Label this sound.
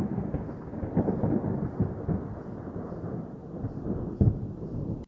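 sound effects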